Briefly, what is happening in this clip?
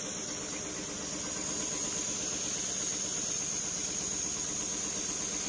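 Richpeace CNC leather sewing and perforation machine running, a steady mechanical noise with a high whine.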